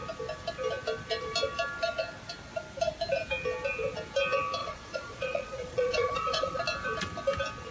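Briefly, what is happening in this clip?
Many cowbells clanking at irregular moments, several bells of different pitches ringing over one another in a continuous jangle.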